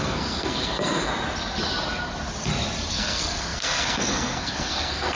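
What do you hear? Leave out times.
A basketball bouncing and thudding on the court floor, a handful of sharp thuds at uneven intervals, with players' voices in the background.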